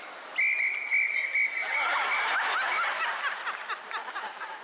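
A whistle blown in one long, steady blast of about two seconds, broken by a few quick stutters. It is followed by the audience reacting with many voices laughing and calling out.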